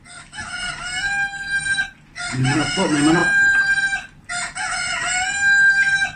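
Rooster crowing: four long crows in a row, each rising at the start and then holding a steady note, the last one short.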